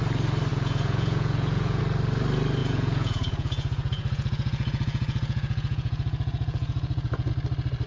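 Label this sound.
ATV engine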